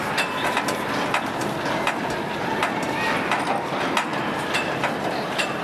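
Hand-cranked winding gear that opens the streamlined front doors of the LNER A4 locomotive Mallard, clicking about one and a half times a second as the handle is turned, over a steady background murmur of a large hall.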